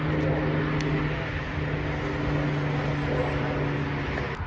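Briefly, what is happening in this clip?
An iron striking a golf ball.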